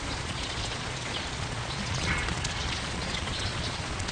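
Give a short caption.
Light rain falling steadily, with scattered short bird chirps and a few thin whistles over it.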